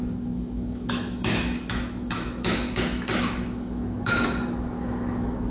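A metal spoon clinking and tapping against the glass plate of beaten egg and the dishes while nuggets are coated: about eight light clicks in quick succession, a louder one near the end.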